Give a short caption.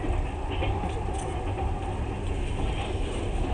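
Passenger train running on the rails, a steady low rumble heard from inside the carriage.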